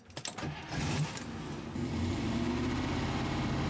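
Ignition key turned and a vehicle engine cranked by its starter. It catches about a second in with a brief surge, then settles into a steady idle.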